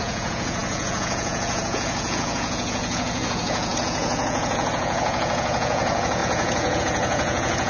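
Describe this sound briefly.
Engine of a walk-behind power tiller running steadily under load in a wet field, with a fast, even beat.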